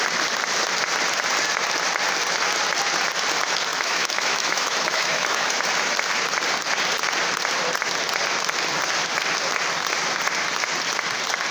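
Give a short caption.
Concert audience applauding: dense, steady clapping from a full hall that starts suddenly as the orchestra's final note dies away.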